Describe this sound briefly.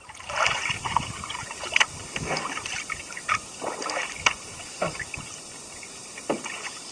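Canoe paddling on a calm pond.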